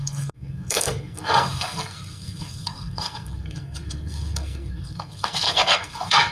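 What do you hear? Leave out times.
Freshly washed cleavers (goosegrass) handled on a plastic cutting board: rustling and scraping of the wet leafy stems.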